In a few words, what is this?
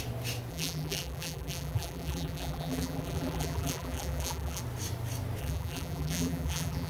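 safety razor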